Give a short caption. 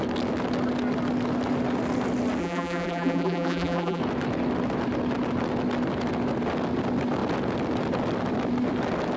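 Motorboat engine running at a steady cruising speed, a constant loud hum, with water rushing past the hull and wind on the microphone.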